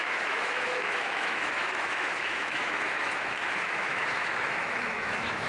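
Audience applauding steadily at the end of a performance.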